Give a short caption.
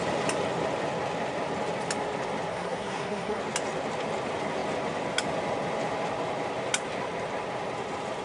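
A pair of EMD MP15 diesel switcher locomotives running past at low speed, their engines slowly fading as they move away.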